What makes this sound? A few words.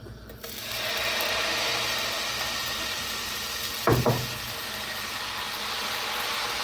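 frying batter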